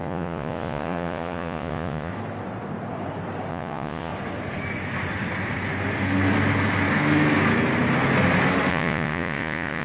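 City street traffic: a steady wash of car engines and tyre noise, swelling as a sedan passes close, loudest about two-thirds of the way through.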